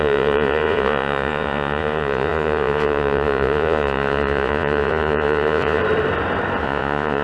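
Hydraulic pump of a Wedico 1:14.5 CAT 345D LME RC excavator running with a steady whine over a continuous mechanical hum as the boom and bucket move. The whine is stronger in the first second and again from about three to six seconds in.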